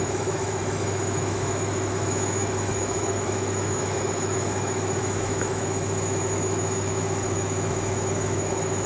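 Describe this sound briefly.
CNC milling machine cutting an aluminum plate with an end mill under flood coolant: a steady machining sound with a high whining tone and an even hiss.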